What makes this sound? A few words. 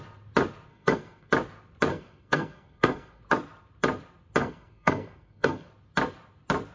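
hammer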